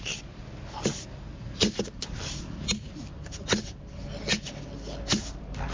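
A run of sharp knocks, about one every second, over a low steady rumble.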